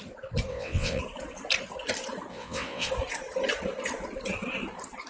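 Eating by hand: wet chewing and lip-smacking with fingers squishing rice, dal and chicken curry, heard as irregular short wet clicks. A faint steady hum runs underneath.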